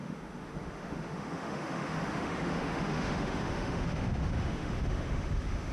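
Ocean surf breaking and washing up the beach, swelling to a peak about halfway through, with gusts of wind buffeting the microphone that grow stronger toward the end.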